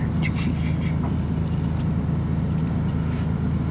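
A steady low hum, with a few faint short chirps.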